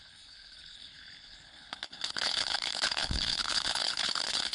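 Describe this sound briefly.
Chatar-patar crackling firework going off.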